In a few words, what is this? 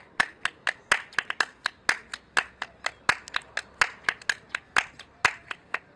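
hand clapping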